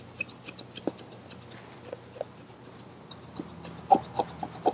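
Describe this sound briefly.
Hairdressing scissors snipping hair.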